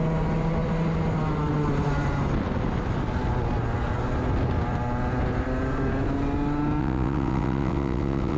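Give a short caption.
Racing kart engine running hard on the straights.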